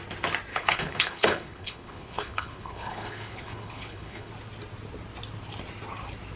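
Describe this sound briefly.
Close-up eating sounds of a person chewing french fries.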